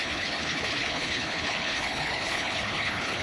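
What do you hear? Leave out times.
Vertical band sawmill running steadily as its blade cuts lengthwise through a teak log on the rail carriage.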